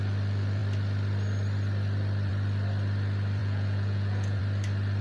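Hot air rework station running steadily: a constant low hum under the hiss of air from the nozzle, as it heats a tablet's charging connector to desolder it.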